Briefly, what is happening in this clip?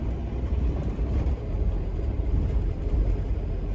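Interior sound of a Scania K230UB bus under way: its engine and ZF Ecomat automatic drivetrain give a steady low rumble mixed with road noise. The uploader describes the bus as having some kind of turbo leak.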